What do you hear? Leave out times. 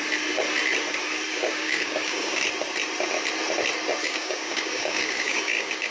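Electric hand mixer running steadily, its beaters whipping chilled cream toward soft peaks, with a constant motor hum and frequent clicks of the beaters against the bowl.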